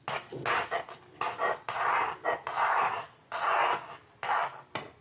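Metal spoon scraping the bottom and sides of a metal pot while stirring thick, bubbling natilla custard, in rhythmic strokes about two a second that stop about four and a half seconds in. The steady scraping is the constant stirring that keeps the thickening cornstarch and milk from catching and burning.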